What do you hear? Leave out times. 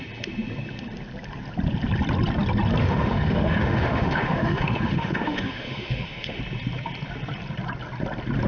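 Scuba regulator breathing heard underwater: a short hiss of inhaled air.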